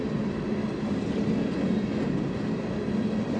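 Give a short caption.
Loaded open hopper cars of a long freight train rolling steadily past at about 32 mph, a continuous rumble and rattle of wheels on rail.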